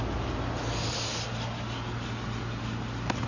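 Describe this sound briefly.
Car engine idling with a steady low hum, heard from the open car.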